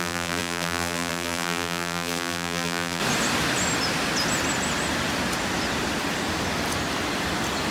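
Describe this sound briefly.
Steady rush of the river Tambre's water flowing past the stone bridge, an even hiss without pitch.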